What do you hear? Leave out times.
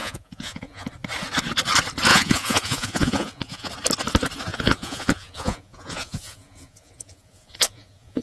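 Hands handling a Samsung Galaxy S24 Ultra and its cardboard packaging: scattered rustling, scraping and small clicks.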